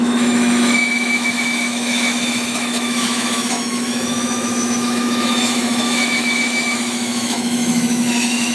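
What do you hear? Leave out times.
Bandsaw running with a steady motor hum.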